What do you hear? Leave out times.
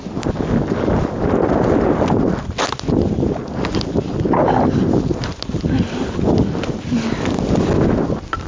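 Skis sliding and turning through deep powder snow, an uneven rushing that swells and fades with each turn, with a few sharp knocks along the way.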